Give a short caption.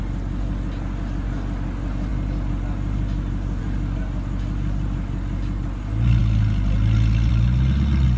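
Audi R8 engine idling.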